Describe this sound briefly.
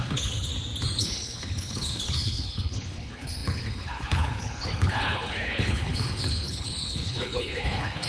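A basketball bouncing on a hardwood gym floor during a game, with indistinct shouts and chatter from players and spectators echoing in the large hall.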